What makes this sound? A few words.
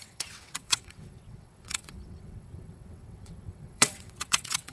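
rifle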